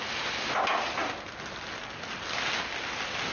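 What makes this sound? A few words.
house wrap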